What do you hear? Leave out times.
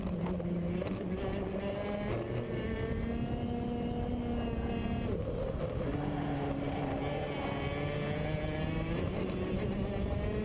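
BMB KF2 125 cc two-stroke kart engine at racing speed, heard onboard. Its pitch climbs steadily along the straights and falls off quickly a few times as the kart slows for corners.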